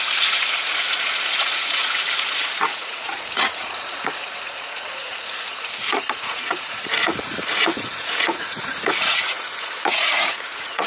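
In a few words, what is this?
water, knife chopping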